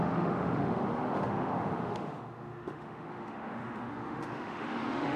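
Outdoor background noise: a steady rumbling hiss that drops lower about halfway through and then swells again, with one small click about three seconds in.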